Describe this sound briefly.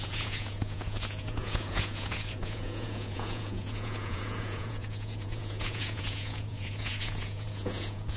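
Close-miked ASMR hand sounds: palms and fingers rubbing together and brushing over a furry microphone windscreen, a dense scratchy hiss that swells and fades. A steady low hum runs underneath.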